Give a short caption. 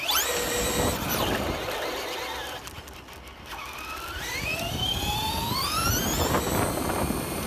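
An RC car's motor whining up in pitch each time it accelerates, about five runs one after another, over the rush of its tyres on coarse asphalt, heard from on board the car.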